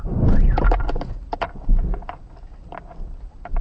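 A short warbling chirp, then a loud low thump about half a second in, followed by a scatter of sharp clicks and knocks, one harder knock near two seconds in.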